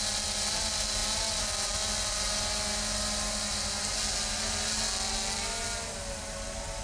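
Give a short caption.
Camera quadcopter's electric motors and propellers running in flight, a steady buzzing whine of several tones that waver up and down in pitch as it hovers and manoeuvres.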